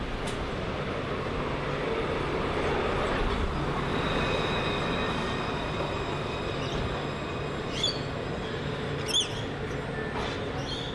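Alstom Citadis C2-class low-floor tram passing close by on street track: a loud, steady rumble of wheels on rail with a thin, steady high whine as it goes by. A few short high squeaks come near the end.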